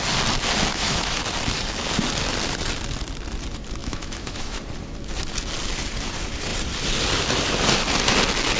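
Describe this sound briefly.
White cotton-gloved hands rummaging in and pressing a cardboard box of white packing filling.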